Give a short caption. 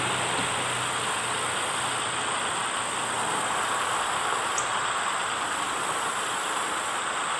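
Outdoor ambience: a steady wash of noise with a thin, high, steady insect drone.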